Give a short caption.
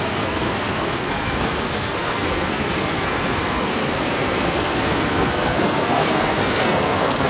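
Steady rush of fast-flowing river water, an even noise with no change in level.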